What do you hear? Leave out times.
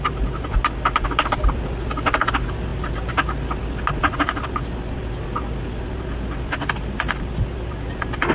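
Kitchen knife mincing garlic cloves on a cutting board.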